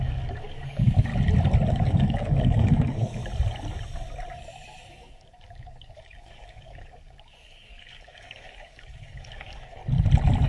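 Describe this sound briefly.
Scuba regulator heard underwater.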